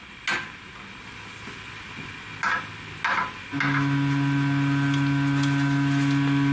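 A few sharp clicks, then the laser cutter's X-axis stepper motor running at a steady pitch for nearly four seconds, driving the carriage along its belt while the machine homes in search of its zero, before it stops just short of the end.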